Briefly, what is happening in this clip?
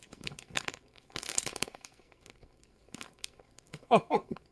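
Eating coated popcorn close to the microphone: scattered crunching and crinkling crackles throughout.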